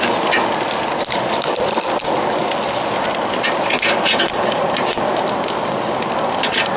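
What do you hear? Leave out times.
Wood fire of small sticks crackling and popping inside a homemade ammo-can wood-burning stove.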